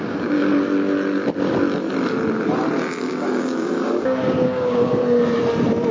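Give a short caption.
Vintage racing motorcycle engines running hard as bikes go through a corner on track.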